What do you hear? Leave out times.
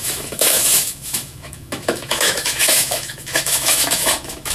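Handling of a cardboard trading-card box and its foil-wrapped packs on a table: irregular clicks, knocks and rustles as the box is opened and the packs are taken out and stacked.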